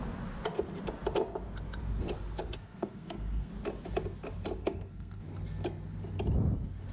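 Irregular clicks and knocks of hard plastic parts being handled and fitted together while the pool robot is reassembled, over a low steady hum.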